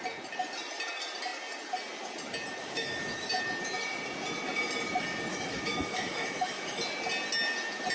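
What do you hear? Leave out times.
Cowbells clinking irregularly over the rush of a mountain river.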